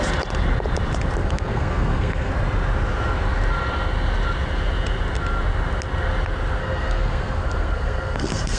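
Steady low rumble of wind on the microphone over a faint, even mechanical hum from distant machinery, with a few light clicks near the start and end.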